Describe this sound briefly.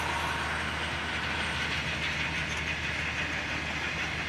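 Freight train of NR and AN class diesel-electric locomotives running, their rumble growing steadily louder as they approach and pass.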